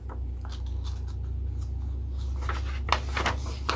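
Pages of a handmade junk journal, paper and canvas cloth, being handled and turned: soft rustles and a few light taps, most of them in the second half, over a low steady hum.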